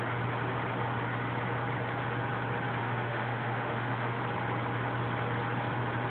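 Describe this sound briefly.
Aquarium pump and aeration equipment running: a steady low hum with an even hiss of moving water and air over it.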